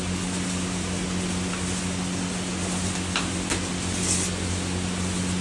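Steady machine hum, a constant low drone that holds one pitch, with a couple of faint light clicks about three seconds in.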